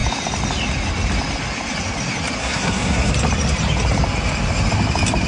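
Electric ride-on toy jeep rolling over paving tiles, its hard plastic wheels rumbling and rattling over the joints, with a faint steady high whine and a sharp knock near the end.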